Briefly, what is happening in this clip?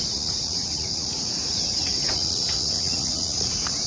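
A chorus of insects chirring: a steady, unbroken high-pitched drone that holds without pause.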